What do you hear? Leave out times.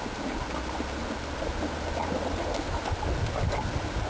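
A donkey chewing close up: a run of small irregular crunches and smacks.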